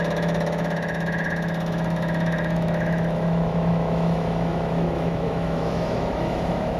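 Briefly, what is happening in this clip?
Rottler F69A CNC machine surfacing a Waukesha cylinder head with its large spinning CBN cutter: a steady machine whine over a steady low hum.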